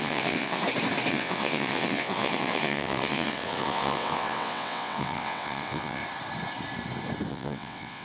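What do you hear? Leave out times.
Indian Railways express train horn.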